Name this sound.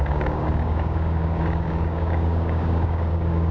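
airplane engine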